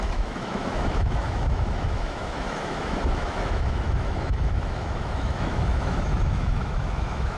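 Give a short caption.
Rock slide down a quarry face, set off by an excavator working at its foot: loose stones and boulders tumbling and clattering over one another in a long, continuous rumble.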